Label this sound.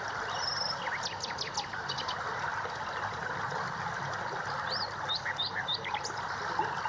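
birds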